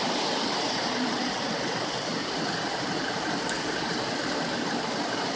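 Steady city street traffic noise: a continuous wash of passing vehicles and engines.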